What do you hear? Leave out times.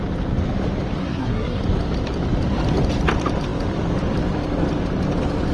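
Wind on the microphone over choppy open water: a steady low rumble, with a few faint ticks.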